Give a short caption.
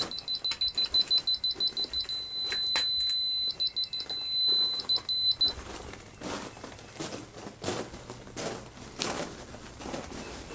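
Laser-level receiver on a grade rod beeping.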